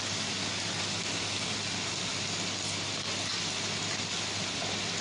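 Onions sautéing in a frying pan, sizzling with a steady, even hiss, with a few faint clicks around the middle.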